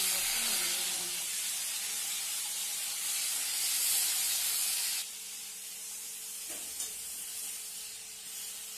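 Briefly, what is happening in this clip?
Sliced potatoes, drumstick (moringa) pods and tomato sizzling in hot mustard oil in a wok as they are stirred with a spatula.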